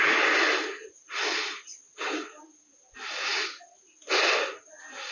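A man breathing heavily, six loud uneven breaths in quick succession, the first the longest.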